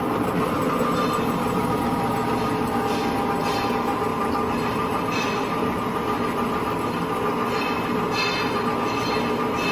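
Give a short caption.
Wellsaw 1318 horizontal bandsaw running steadily, its 3-hp motor and gear drive humming with the band blade circulating. A few faint, brief higher rattles come and go over the steady hum.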